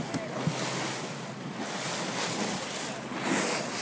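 Sea water rushing and splashing along a moving boat's hull as it cuts through the waves, swelling about once a second, with wind buffeting the phone's microphone. A single short tap comes about a third of a second in.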